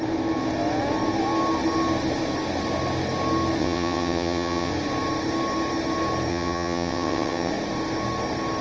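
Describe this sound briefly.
Dark ambient drone from a film soundtrack: a steady, dense low rumble with a few held tones, close to the sound inside a moving train.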